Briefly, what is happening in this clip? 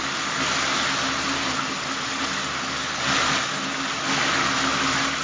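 Chicken pieces deep-frying in a wok of hot oil: a steady sizzle with crackling from the bubbling oil, and a steady low hum underneath.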